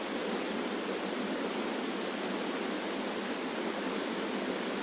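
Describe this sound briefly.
Small river waterfalls cascading over rock ledges into pools: a steady, even rush of falling water with no deep rumble and no separate splashes.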